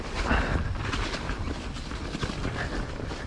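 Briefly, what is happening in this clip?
Wind buffeting the microphone while a mountain bike rides a rough, muddy trail, with a constant low rumble and frequent knocks and rattles from the bike jolting over the ground.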